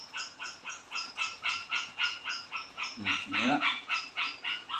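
Frogs calling in a rapid, even train of croaks, about four to five a second, with a short rising call-like sound about three seconds in.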